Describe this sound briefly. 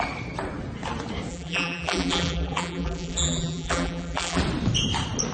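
Table tennis play in a large hall: quick irregular clicks of celluloid balls striking bats and tables.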